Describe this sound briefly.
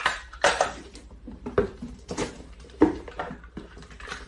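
Packing tape pulled off a handheld tape dispenser and torn against its cutter, a series of short rasping strips, with cardboard boxes handled between them.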